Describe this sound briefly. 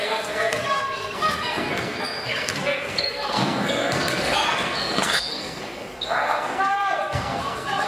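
Basketball bouncing on a hardwood gym floor during play, with many short high sneaker squeaks and voices calling out, echoing in the large hall.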